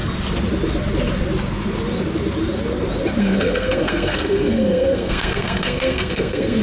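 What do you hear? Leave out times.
Domestic pigeons cooing, many low overlapping coos at once.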